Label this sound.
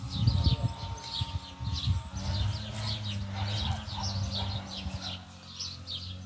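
bird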